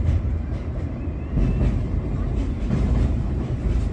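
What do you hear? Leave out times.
Sagano Romantic Train running through a tunnel, heard from on board: a loud steady rumble of wheels on rail, with a faint click or two.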